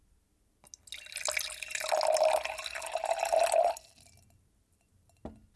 wine/water pouring into a glass
bottle, glass, wine